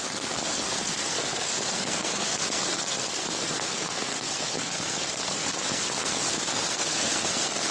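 Heavy rain falling steadily in a downpour, with runoff pouring off the edge of an awning. A dense, even rush with scattered sharp drop hits.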